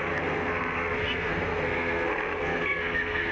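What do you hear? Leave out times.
Helicopter in flight just after take-off: steady rotor and engine noise with a constant hum.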